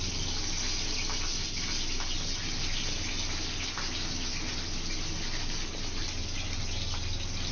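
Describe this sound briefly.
Green chillies sizzling in hot oil in a kadai: a steady hiss with small crackles and spits.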